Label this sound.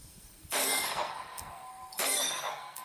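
pistol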